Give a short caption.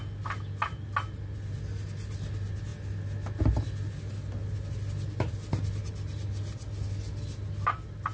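Spice powder being mixed by a gloved hand in a ceramic bowl: soft rubbing with scattered light clicks and taps against the bowl, over a steady low hum.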